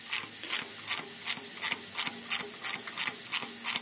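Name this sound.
ratcheting wrench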